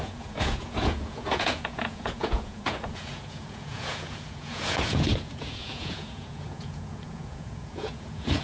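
Rustling of clothing and small knocks from things being handled, in scattered short bursts, with a louder thump a little before five seconds in and another cluster near the end.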